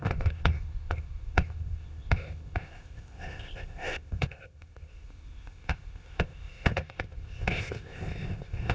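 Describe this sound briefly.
Car road noise and low wind rumble, heard through a camera mounted on the outside of the car's body, with frequent sharp knocks and rattles.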